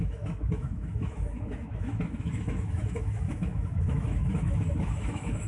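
Passenger train coach running on the rails, heard at an open window: a steady rumble of wheels on track with irregular clattering and rattling from the coach.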